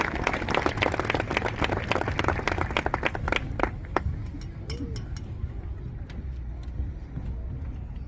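Crowd in the stands applauding, the clapping thinning out about four seconds in to a few scattered claps and low voices.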